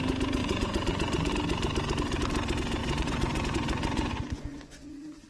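Dirt bike engine running at low, steady revs, then dropping off sharply about four seconds in to a much quieter idle.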